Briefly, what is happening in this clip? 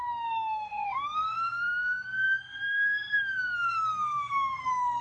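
Fire apparatus siren wailing, sweeping slowly up and down in pitch.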